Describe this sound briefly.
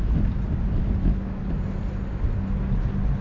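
Wind rumbling on the microphone of a moving bicycle, with road-traffic noise beside it and a steady low hum underneath.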